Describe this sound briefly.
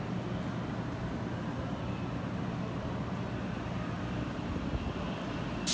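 A 500 series Shinkansen (the Hello Kitty train) pulling into a platform.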